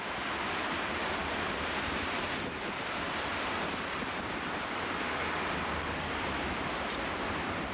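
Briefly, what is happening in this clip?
Heavy storm surf breaking over rocks and against a harbour breakwater, a continuous rush of waves at an even loudness. Strong gale-force wind buffets the microphone, adding a low rumble.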